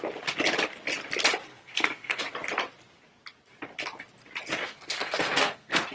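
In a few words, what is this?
wrapping paper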